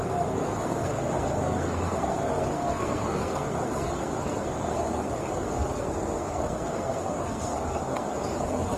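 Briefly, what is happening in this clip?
Outdoor ambience: a steady high-pitched insect drone with scattered short bird chirps over a hazy background.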